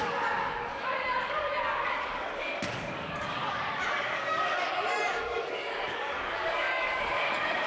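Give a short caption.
Futsal game sounds echoing in a sports hall: players' voices calling out across the court.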